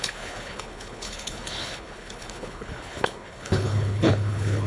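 Scattered light clicks and clinks of metal climbing hardware (carabiners and a chain) being handled. About three-quarters of the way through, a steady low hum comes in, with a few knocks over it.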